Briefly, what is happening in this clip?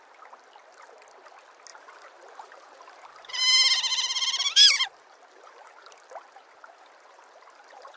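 Otter calls.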